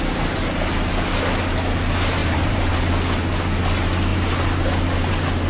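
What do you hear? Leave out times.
Cruise boat's engine running with a steady low hum, over the rush of water churning against the hull as the boat comes alongside another vessel.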